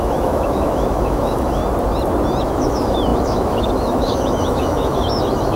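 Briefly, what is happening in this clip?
Small songbirds chirping and singing in quick, high notes, scattered all through, over a steady low rushing background noise.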